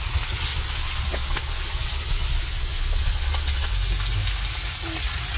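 Thick slices of pork belly sizzling on a cast-iron pot-lid griddle (sotttukkeong): a steady frying hiss with scattered small pops.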